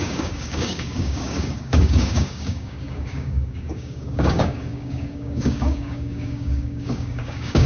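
Cardboard boxes being handled and set down: dull knocks and thumps, two close together about one and a half seconds in, a few lighter ones after, and the loudest near the end.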